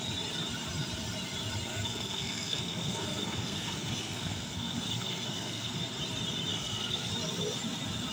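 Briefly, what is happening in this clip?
Jalebi deep-frying in a karahi of hot oil: a steady, dense sizzle with fine crackling.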